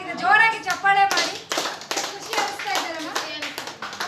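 Applause: hands clapping quickly and irregularly, starting about a second in and going on until near the end.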